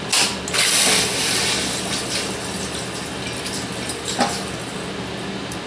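Well pump system starting up after power is restored: a sharp click, then water rushing through the pipes into the empty, drained pressure tank. The rush is loudest at first and settles into a steady hiss as the system begins to build pressure.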